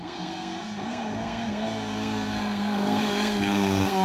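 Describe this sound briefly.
Rally car engine revving hard as the car approaches at speed, growing steadily louder.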